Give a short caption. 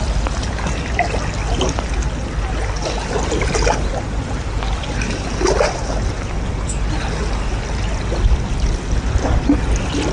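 Water lapping and trickling close by, over a low steady rumble, with a few faint short splashes or knocks.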